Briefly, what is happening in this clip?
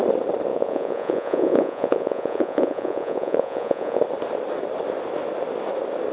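Wind buffeting the microphone of a camera on a moving motorcycle in the rain, a steady rough rumble broken by frequent small crackles and pops as raindrops strike the camera.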